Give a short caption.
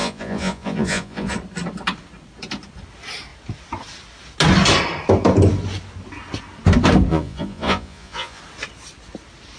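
Fasteners being worked loose on the sealed sheet-metal access panel of a Trane furnace's burner compartment.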